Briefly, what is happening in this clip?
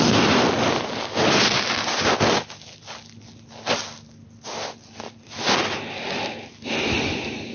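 Intermittent rustling and rubbing as a hand strokes a cat's fur and the bedding close to the microphone.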